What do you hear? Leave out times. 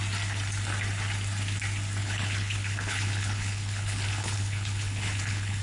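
Battered artichoke wedges deep-frying in oil at a fairly low temperature: a faint, steady sizzle with scattered small pops as the pieces are turned in the pan.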